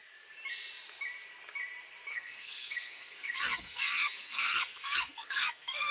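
Chimpanzee calling: a run of about seven loud, high-pitched calls, roughly two a second, starting about three seconds in. Before and under the calls, small chirps of birds or insects repeat steadily.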